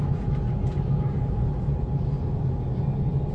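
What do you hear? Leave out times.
Electric light-rail train heard from inside the car as it slows along a station platform.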